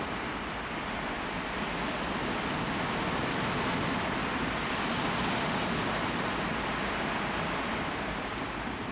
濱海林蔭大道, Xinwu Dist., Taoyuan City - Late at night on the beach
Late night beach, Sound of the waves, Zoom H2n MS+XY
Taoyuan City, Taiwan, September 2017